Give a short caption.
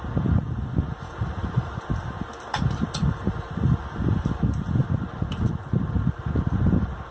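Close-miked eating of crab meat: wet chewing and lip-smacking, with many short, sharp clicks and smacks scattered through it over a constant low rumble.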